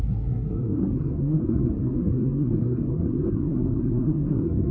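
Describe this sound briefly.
Airliner cabin noise.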